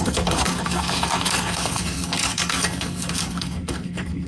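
Paper banknotes and the clear plastic zip pouches of a cash budget binder being handled: a quick, irregular run of crinkles and clicks, thinning out over the last second.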